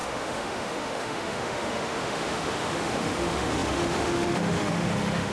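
Sea surf washing over rocks: a steady, even rush of water noise that swells slightly through the middle. Faint low steady tones come in about halfway.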